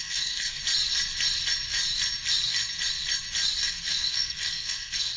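Sleigh bells shaken in a steady rhythm, about three jingles a second.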